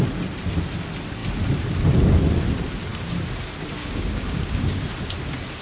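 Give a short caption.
Steady rain with rolling thunder: low rumbles swell and fade several times over the hiss of the rain.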